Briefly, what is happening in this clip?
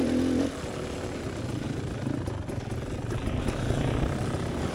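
Single-cylinder two-stroke engine of a Beta 300 Xtrainer enduro motorcycle being ridden on a dirt trail, its note rising and falling again and again as the throttle is opened and closed.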